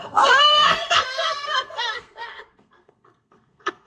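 A woman bursting into loud, high-pitched laughter for about two seconds, then dying away.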